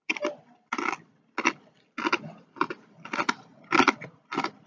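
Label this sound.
chewing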